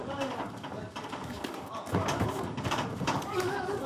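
Fighters' feet and strikes thudding and tapping on the ring canvas, many short knocks, under faint voices from ringside.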